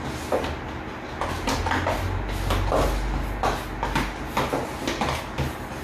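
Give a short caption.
Fingers pressing and patting crushed graham cracker crumbs flat into a small plastic container, giving soft, irregular taps and scratchy rustles against the plastic.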